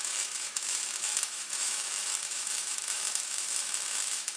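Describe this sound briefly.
Electric arc welding on steel square tubing.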